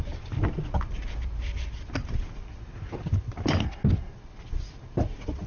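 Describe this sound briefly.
Handling noise from winding exhaust heat wrap around a metal pipe held in a vise: the wrap rustling and scraping as it is pulled tight, broken by irregular knocks and clanks.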